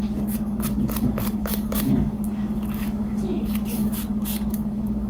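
Nail file scraping across a fingernail in quick, irregular scratching strokes, sanding off leftover nail glue with the medium-grit side. A steady low hum runs underneath.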